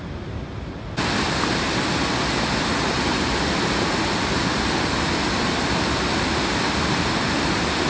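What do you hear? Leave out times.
Water pouring over a low concrete weir.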